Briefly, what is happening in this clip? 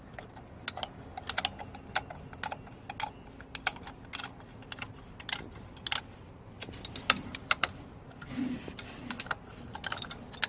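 A 13 mm ring spanner working on the cylinder head cover bolts.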